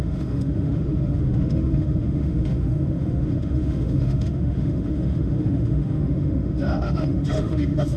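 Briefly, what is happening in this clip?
A vehicle travelling along the highway: a steady, loud low rumble of engine and road noise.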